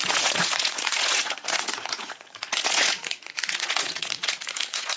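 Thin foil blind-box pouch crinkling and crackling as hands work it open, with a couple of brief lulls.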